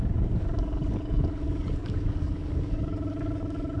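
Electric trolling motor running at high speed, a steady hum that sets in about half a second in and cuts off abruptly near the end, over heavy wind buffeting the microphone.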